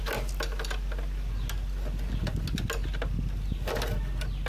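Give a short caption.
Small metallic clicks and taps of a hand tool working against the steel fork tube and clamp of a motorcycle's front suspension.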